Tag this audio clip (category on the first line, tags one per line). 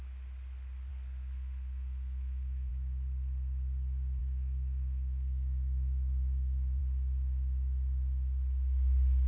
Sound effects > Objects / House appliances
Tascam
Sennheiser
moving-mic
hum
mobile-mic
Fan
sound-exploration
air
Shotgun-microphone
humm
MKE-600
Shotgun-mic
FR-AV2
buzz
Hypercardioid
Single-mic-mono
noise
MKE600